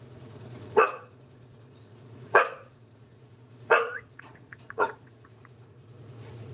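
Siberian husky barking: four short, sharp barks spaced about a second to a second and a half apart.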